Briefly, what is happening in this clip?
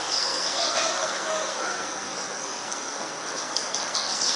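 Outdoor yard ambience.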